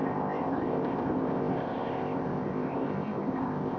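A motor ship's engine running steadily on deck, a continuous low rumble under a dense wash of noise, with passengers' voices faint in the background.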